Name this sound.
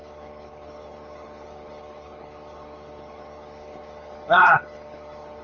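hum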